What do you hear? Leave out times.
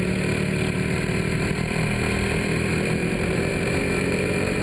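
Suzuki Raider 150 motorcycle's single-cylinder four-stroke engine under way.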